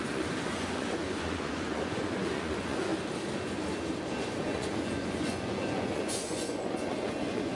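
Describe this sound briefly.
Freight cars of a Union Pacific manifest train rolling past at speed: a steady, loud rumble of steel wheels on rail, with occasional clicks as the wheels pass over the track.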